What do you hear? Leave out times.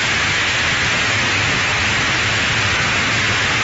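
Jet engine roar: a loud, steady rushing noise that holds unchanged.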